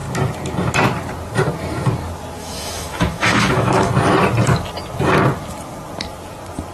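Plastic K'nex pieces clicking as they are handled and snapped together: a few sharp clicks, with a busier run of clicks and rattles around the middle.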